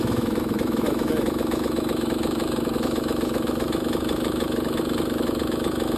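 Yamaha 125 cc trail motorcycle engine idling steadily while the bike stands still, heard close up from the handlebars. The sound cuts off abruptly near the end.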